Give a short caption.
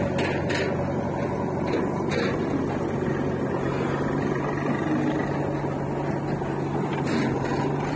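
Diesel engines of a JCB 3DX backhoe loader and farm tractors running steadily.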